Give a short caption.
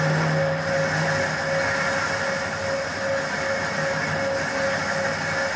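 Centre lathe running with its spindle turning during a facing cut, the tool held against the workpiece's end face: a steady mechanical whir and hum.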